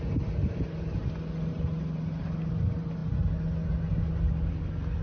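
Small engine idling steadily, which the scene points to as the 1993 Mitsubishi Minicab kei truck's own. Low irregular thumps of wind hit the microphone.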